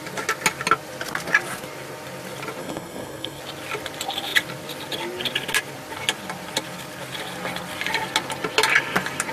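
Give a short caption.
Metal lamp parts and cable being handled on a wooden workbench during reassembly: scattered light taps and rustling, with a few sharp clicks.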